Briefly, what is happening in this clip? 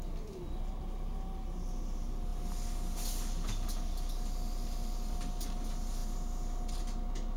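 City bus heard from inside the passenger cabin: its engine and drivetrain run as it drives, with a whine that falls in pitch as the bus slows to a halt.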